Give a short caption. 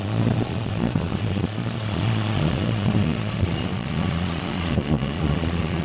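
Motorcycle engine running steadily under way, with wind on the microphone.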